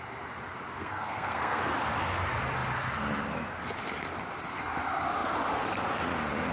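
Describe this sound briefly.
Road traffic.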